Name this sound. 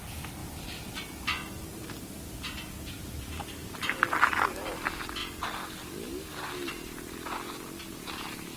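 footsteps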